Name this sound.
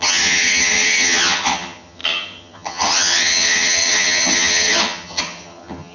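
cordless screwdriver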